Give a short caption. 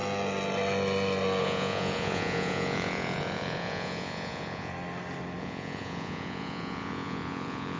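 Radio-controlled model airplane engine running in flight, its pitch sliding down and back up as the plane passes and turns.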